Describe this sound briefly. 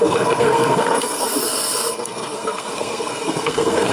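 Scuba diver's regulator breathing underwater.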